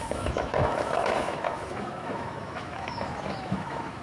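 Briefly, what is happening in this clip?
Outdoor building-site sound.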